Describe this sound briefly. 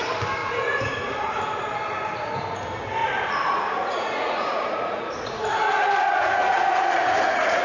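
Basketball being dribbled on a hardwood gym floor, with players' and spectators' voices echoing in a large hall.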